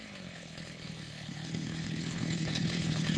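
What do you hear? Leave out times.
Two-stroke chainsaw cutting into a tree trunk, its engine pitch dipping again and again as the chain bogs down in the wood.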